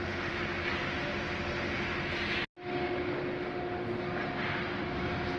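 Steady factory machinery noise: a continuous rumble and hiss with a constant hum, broken by a very short gap about two and a half seconds in.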